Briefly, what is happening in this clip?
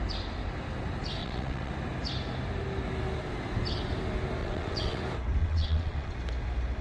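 A bird calling over and over.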